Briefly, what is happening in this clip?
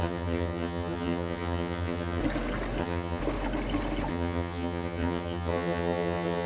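Liquid pouring or running steadily.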